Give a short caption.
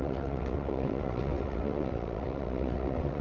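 Nankai 30000 series electric train running, heard from inside the front of the train: a steady rumble of wheels on rail with irregular clacks as the wheels cross rail joints.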